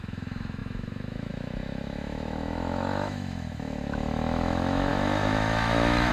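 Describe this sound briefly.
Yamaha YZF-R125's single-cylinder four-stroke engine breathing through a LeoVince full exhaust system, revving up and falling back several times as the bike accelerates through the gears. Each time the throttle closes, the exhaust pops and crackles on the overrun.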